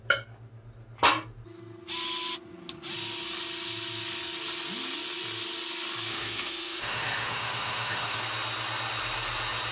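A couple of knocks, then a power drill with a paddle mixer stirring paint primer in its can. The drill runs with a steady whine, stops briefly about a second after starting, and runs on. About six and a half seconds in it changes to a rougher churning noise without the whine.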